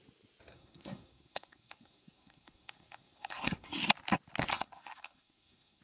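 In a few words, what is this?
handling noise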